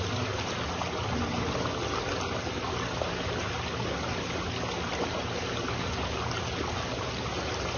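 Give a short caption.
Steady trickling, splashing water.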